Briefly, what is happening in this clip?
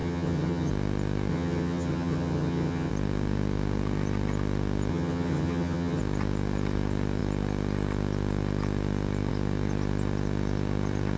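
Steady electrical hum, a stack of even low tones that does not change, with faint scattered ticks above it.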